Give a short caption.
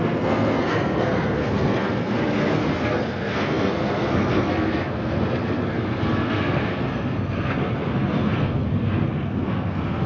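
Indian Railways WAP-4 electric locomotive approaching at the head of an express train, its cooling blowers and wheels on the rails making a steady roar.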